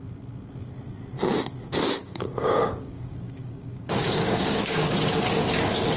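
A man sniffling while crying: two sharp sniffs, then a softer one. From about three and a half seconds in, a shower runs with a steady hiss of spray.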